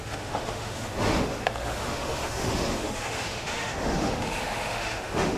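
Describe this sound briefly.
Shallow stream water rushing over stones.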